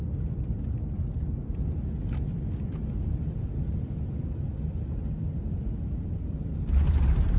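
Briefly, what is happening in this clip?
Airbus A350 cabin noise during landing: a steady low rumble.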